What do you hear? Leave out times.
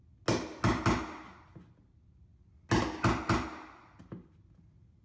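Hammer blows on a chisel cutting into a wooden door jamb: about fourteen sharp, ringing strikes in small bursts of one to four.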